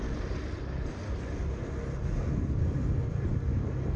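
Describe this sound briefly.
Motorbike on the move: its engine runs steadily under a heavy rumble of wind on the microphone.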